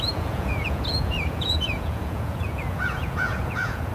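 Outdoor birdsong: many short, quick chirps, then about three seconds in a run of four evenly spaced, lower repeated calls, over a steady low rumble.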